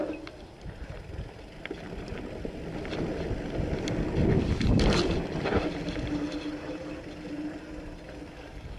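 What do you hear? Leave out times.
Mountain bike descending a dirt singletrack, heard from a camera on the bike. Wind rushes over the microphone while the tyres and frame rattle and knock over the rough trail, with loud gusts at the fastest stretches.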